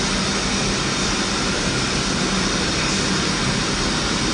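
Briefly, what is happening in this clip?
A steady rushing noise with a low hum, unchanging throughout.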